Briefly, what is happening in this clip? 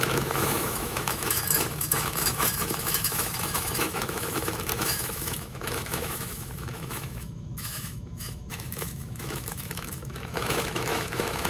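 Plastic cereal bag crinkling as Great Value Crunchy Honey Oats flakes and clusters pour and patter into a bowl.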